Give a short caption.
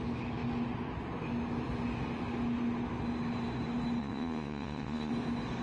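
Shinkansen train pulling slowly into the station: a steady rumble and hum.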